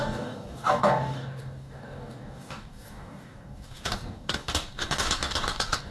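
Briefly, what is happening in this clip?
Sheet-metal clatter as a furnace blower's squirrel-cage wheel is pulled out of its housing and handled: clusters of quick clicks, taps and rattles.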